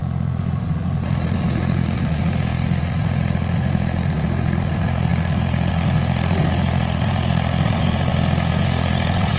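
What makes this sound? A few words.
tractor engine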